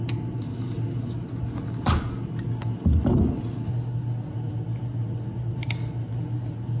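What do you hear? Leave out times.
Workbench handling sounds of hand-stitching a leather sheath with needle and pliers: small ticks.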